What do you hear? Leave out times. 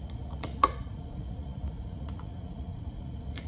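A few small clicks and taps of a screwdriver and wire being worked at a relay socket's screw terminals.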